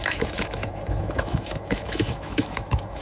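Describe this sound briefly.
Paper cards and plastic sticker packets being handled and sorted: light taps, shuffling and crinkling of plastic wrap.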